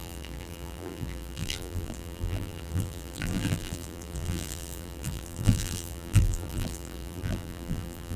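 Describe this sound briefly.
Close-miked eating by hand: chewing and biting with many sharp wet mouth clicks and smacks. A few dull thumps on the table come through.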